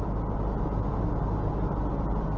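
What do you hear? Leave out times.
Steady driving noise inside a car's cabin at about 60 km/h, mostly tyre and road noise on a snow-covered road, heard through a dashcam's microphone.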